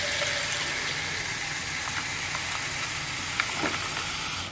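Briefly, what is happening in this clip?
Kitchen faucet running into a ceramic mixing bowl that holds a wooden butter mold, the water splashing as the bowl fills.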